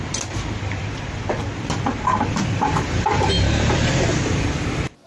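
A hammer taps a screwdriver against the steel oil pan of a Suzuki Mehran engine to break the pan's seal, giving a string of sharp metal knocks, most of them in the first half, over a steady workshop noise that cuts off abruptly near the end.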